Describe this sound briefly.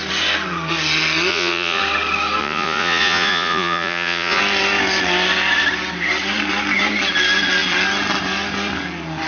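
Chevrolet Chevette's four-cylinder engine held at high revs in burnouts and drifts, the revs rising and dipping again and again, over the squeal of its spinning rear tyres.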